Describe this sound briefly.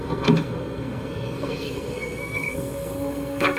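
Kobelco SK200-8 excavator's diesel engine and hydraulics running under load as the bucket digs into soil, with a steady hydraulic whine.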